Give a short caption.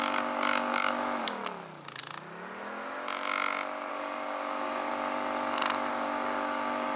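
Homemade air raid siren, a spinning rotor chopper driven by a Rainbow air freshener system's 120-volt motor, winding up to a steady wail made of several stacked tones.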